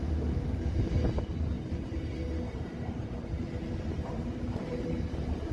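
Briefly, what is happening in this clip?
Pacific National container freight train passing at speed, its wagons' steel wheels giving a steady running noise on the rails.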